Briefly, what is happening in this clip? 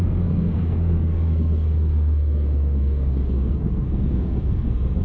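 BMW E30 rally car's engine running steadily at low revs as the car rolls slowly, its deep note stepping up or down in pitch a few times.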